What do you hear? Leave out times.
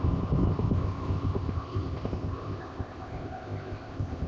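Motorcycle running at low speed along a street, a steady vehicle noise with wind rumbling on the microphone.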